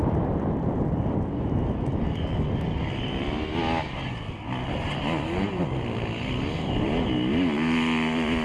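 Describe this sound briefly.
Enduro motorcycle engines revving hard as riders pass on a dirt special test, the pitch climbing and dropping again and again as they accelerate and shift.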